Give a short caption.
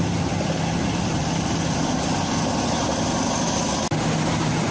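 Motor vehicles driving through deep floodwater: motorcycle and car engines running with a continuous splashing and sloshing of water.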